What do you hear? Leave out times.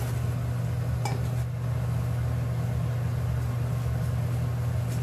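A steady low mechanical hum, with scattered light clicks and taps as flour-coated peppers are picked out of a stainless steel mixing bowl.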